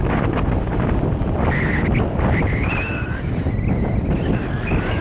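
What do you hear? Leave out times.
Wind rushing over the microphone of a camera moving fast downhill, mixed with the scrape of skis or a board sliding on groomed snow.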